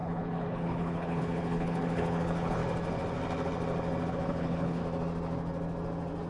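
Helicopter flying low overhead, a steady rotor and engine drone that swells just as the sound starts and eases slightly near the end, heard from inside a car.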